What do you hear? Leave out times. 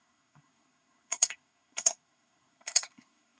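Computer mouse clicks and keyboard keystrokes.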